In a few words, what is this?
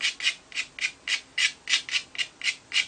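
pastel drawing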